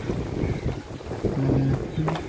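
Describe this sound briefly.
Wind buffeting the microphone as a rough, uneven low rumble, with a few light knocks scattered through it.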